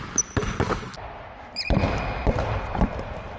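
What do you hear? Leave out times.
Basketball dribbled hard on a hardwood gym floor in quick in-between-the-legs and crossover bounces, about ten in all.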